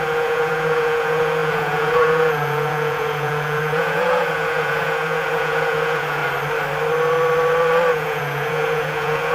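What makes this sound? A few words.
drone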